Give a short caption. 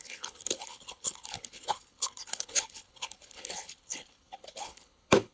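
Hands working glossy slime, pulling and squishing it with sticky crackling and popping.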